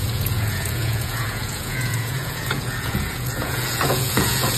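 Onion, ginger and green chillies sizzling in oil in a pan, stirred with a spatula that scrapes and clicks against the pan a few times.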